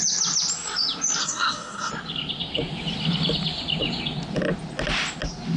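Small songbirds singing: a quick run of falling high notes in the first second, then a fast trill of repeated notes, with a few light knocks near the end.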